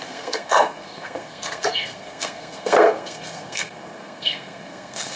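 Polystyrene foam handled against the hot-wire cutter, making a series of short scraping rubs, the loudest a little past halfway.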